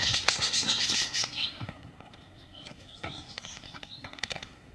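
A printed paper sheet rustling and crinkling as hands fold and press down the creases of a paper airplane. The rustling is loudest in the first two seconds and then thins to scattered small crackles, with faint bird chirps in the quieter part.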